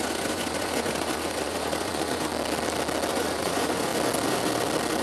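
Boeing 737-700's CFM56-7 jet engines heard inside the passenger cabin during the climb after takeoff: a steady rush of engine and air noise with a low hum underneath.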